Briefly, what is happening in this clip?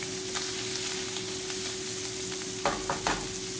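Diced salami sizzling as it fries in a little oil in a nonstick frying pan, stirred and pushed around with a spatula.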